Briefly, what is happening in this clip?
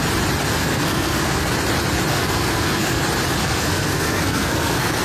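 Flash-flood torrent of muddy water rushing over rocks in a waterfall stream: a loud, steady rush of water.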